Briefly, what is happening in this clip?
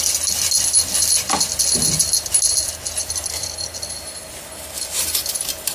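Small bell on a feather wand cat toy jingling on and off as a cat bats at it, with light knocks and scuffs scattered through.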